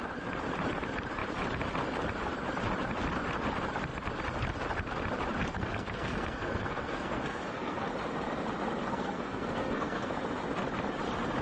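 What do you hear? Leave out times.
Onboard sound of a radio-controlled car driving.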